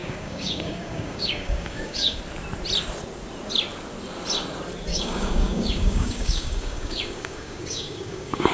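A small bird calling over and over, a short high chirp that drops in pitch, about one and a half times a second, faint over a low outdoor rumble. A brief knock comes near the end.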